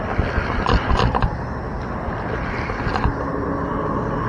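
A hooked bass being reeled in to the bank: three short, sharp sounds close together about a second in and one more about three seconds in, over a steady low hiss.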